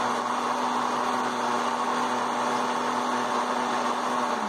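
Countertop blender running at a steady speed, blending leaves in liquid. Near the end it is switched off and the motor's pitch falls as it spins down.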